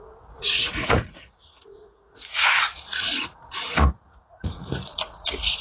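Plywood bed-platform panels faced with foil foam insulation being handled and laid into place: irregular scraping and rustling, with sharp knocks about a second in and again about four seconds in.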